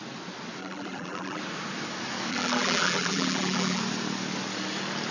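A motor vehicle passing by, its engine hum and rush swelling to a peak about two and a half seconds in, then fading.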